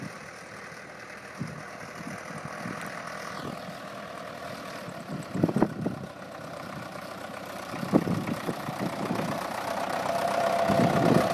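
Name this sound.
tractor engine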